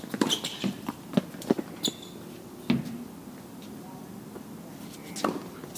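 Tennis balls being struck by rackets and bouncing on the court, a string of sharp pops with a pause in the middle, plus a few short shoe squeaks.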